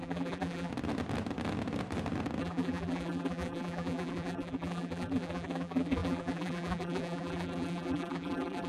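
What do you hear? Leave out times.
A fireworks display.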